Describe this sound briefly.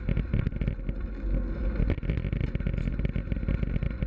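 Mountain bike rolling along a packed gravel trail: a steady rumble of tyre and wind noise with dense, constant rattling.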